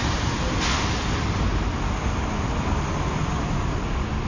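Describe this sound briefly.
City street traffic: a steady rumble of passing vehicles.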